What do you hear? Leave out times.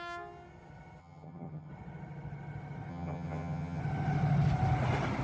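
Class 70 diesel locomotive gives a two-note horn blast.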